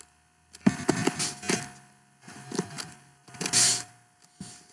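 Computer keyboard typing in several short bursts of quick keystrokes, over a faint steady hum.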